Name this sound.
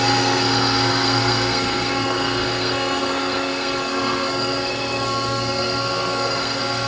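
RC helicopter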